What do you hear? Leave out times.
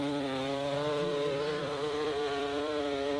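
Dirt bike engine held at high revs under load on a steep climb, its pitch wavering slightly with the throttle.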